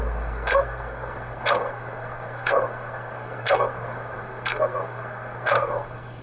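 A clock ticking about once a second, with a low drone fading out under the first few ticks.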